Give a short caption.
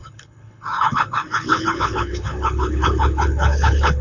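Chickens clucking in a quick, continuing series.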